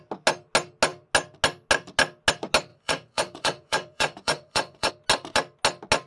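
Hammer blows on a steel bolt threaded into a snowmobile jack shaft, a steady run of about three to four ringing metallic strikes a second, driving on a jack shaft that is stuck in its bearing.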